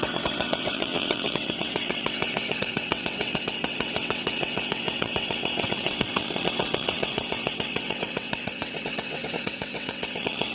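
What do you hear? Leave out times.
Stihl MS 880's big two-stroke chainsaw engine idling steadily with the chain still, warming up after a cold start.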